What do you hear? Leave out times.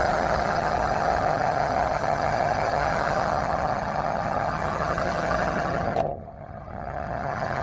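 2005 Ford F-350's 6.0-litre Power Stroke turbo-diesel V8 idling steadily under the open hood, running smoothly with no roughness.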